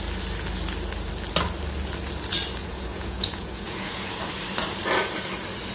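Spice-coated potato cubes sizzling as they fry in hot oil in a metal kadai, with a metal ladle scraping and clinking against the pan now and then as they are stirred and scooped, the strongest scrapes near the end.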